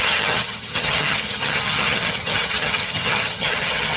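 Tissue paper rustling and crinkling as it is handled and pulled out of a cardboard box, in uneven surges that die down near the end.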